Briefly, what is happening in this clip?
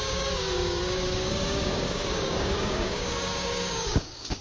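Brushless motors and propellers of an FPV racing quadcopter whining with several pitches that shift up and down with throttle, heard from the quad's own onboard camera.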